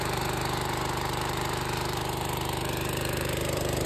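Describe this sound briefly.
An engine running steadily at an even speed, close by.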